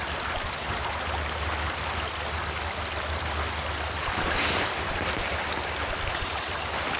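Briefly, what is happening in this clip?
Steady rushing of a river flowing past the bank.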